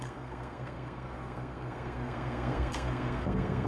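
Steady low hum and faint hiss, with a light click about three seconds in and, just after it, a short hummed "mm" from someone eating hot food.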